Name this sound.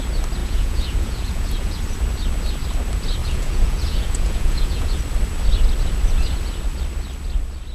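birds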